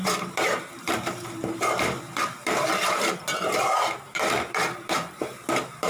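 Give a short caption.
Metal spoon scraping and stirring scrambled egg in a steel pan.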